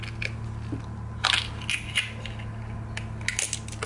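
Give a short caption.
A roll of foil washi tape being handled and peeled: scattered clicks and taps.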